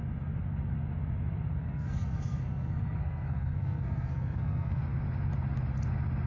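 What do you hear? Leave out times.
Low, steady engine rumble of an approaching diesel locomotive, growing slowly louder as the train draws nearer at low speed.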